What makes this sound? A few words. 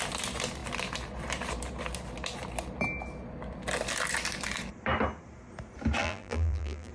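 tea packet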